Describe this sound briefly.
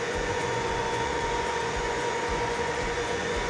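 Vacuum blower pulling air from a window test pressure chamber, running with a steady whine.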